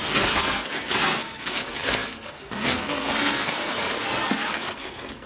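Thin plastic carrier bag rustling and crinkling in irregular bursts as it is handled and pulled open around a takeout food container.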